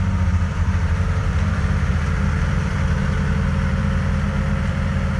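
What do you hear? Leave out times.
Yamaha Sidewinder BTX and Viper snowmobiles' four-stroke three-cylinder engines idling steadily inside an enclosed trailer, just after a cold start at −30 °C.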